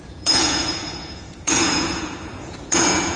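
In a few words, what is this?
hammer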